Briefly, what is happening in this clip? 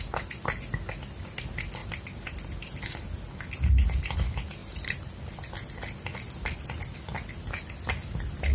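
Sphynx cat licking and chewing wet food from a plastic spoon: faint, quick wet smacking and clicking of the tongue and mouth.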